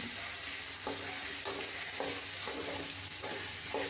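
Small onions, tomatoes and dried red chillies sizzling in oil in an aluminium kadai, with a spatula stirring through them and knocking and scraping against the pan about every half second.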